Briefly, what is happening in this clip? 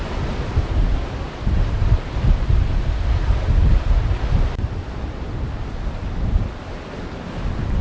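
Strong wind buffeting the microphone in gusts, over sea waves breaking on a rocky shore.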